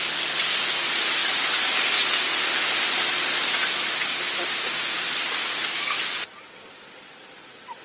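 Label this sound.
ambient noise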